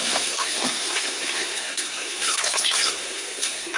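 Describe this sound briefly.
Hands swishing and squeezing chopped akeyo leaves in a metal basin of water, with irregular splashes and dripping as handfuls are lifted out.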